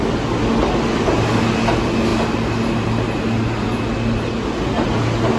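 R160 subway train running through an underground station: a steady rumble of wheels on track with a low electric hum that comes and goes.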